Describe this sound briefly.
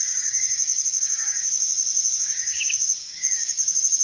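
Outdoor ambience of insects and birds: a steady, high-pitched insect drone that breaks off briefly a few times, under many short chirping and calling bird notes.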